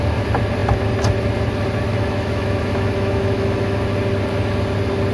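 Steady hum and hiss of a powered audio amplifier and its cooling fan, with a few faint clicks about half a second in.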